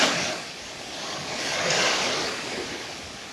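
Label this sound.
ocean waves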